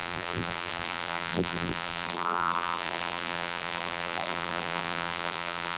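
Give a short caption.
Small lake waves lapping and washing among the stones of a rocky breakwater, a steady rushing sound.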